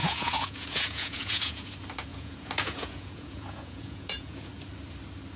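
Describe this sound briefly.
Metal cupping spoons clinking and tapping against porcelain coffee cups and glass, a dozen or so scattered sharp clinks, some ringing briefly.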